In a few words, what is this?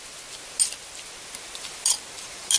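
spoon and bowl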